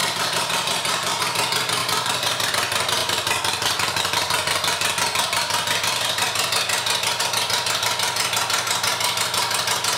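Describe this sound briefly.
The 2019 Harley-Davidson Iron 883's air-cooled 883 cc V-twin, fitted with an aftermarket exhaust and air cleaner, is started.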